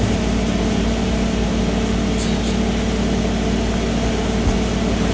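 A steady low hum holding a few fixed tones, at an even level throughout.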